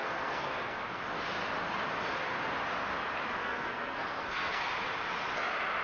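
Steady background noise of an indoor ice rink during a hockey game, with a couple of faint knocks in the second half.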